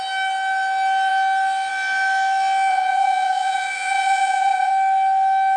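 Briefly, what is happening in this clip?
Federal Signal 2001-130 rotating electromechanical warning siren sounding a steady single-pitch alert tone.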